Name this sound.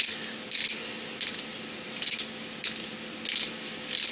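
lip gloss pen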